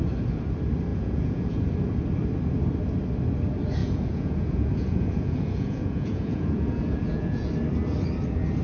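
Steady low rumble of a moving passenger train heard from inside the carriage, with faint light clicks over it.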